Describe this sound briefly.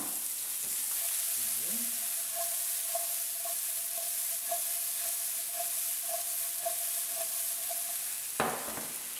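Diced courgettes sizzling in olive oil in a hot frying pan as they are stirred with a wooden spoon and tossed, with a steady high sizzle.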